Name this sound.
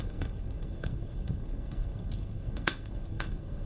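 fire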